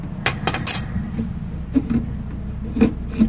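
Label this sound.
ratchet wrench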